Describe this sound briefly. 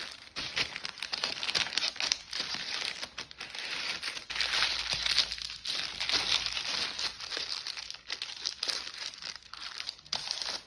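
Tissue paper crinkling and rustling as hands fold and smooth it around a flat package.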